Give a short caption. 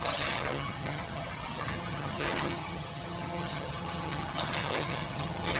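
Hitachi hydraulic excavator working, its diesel engine running steadily, with repeated knocks and cracks as it handles felled tree branches and motorbikes passing.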